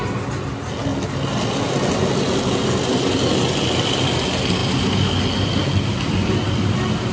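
H0 model train running on the layout's track: a steady rumble of wheels on rail with a faint motor whine, growing louder about one and a half seconds in.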